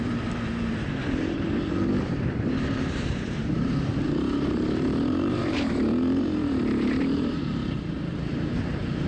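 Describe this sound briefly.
Off-road motorcycle engine running hard, its revs climbing and falling again and again as the rider works the throttle and shifts gears across sand and stones.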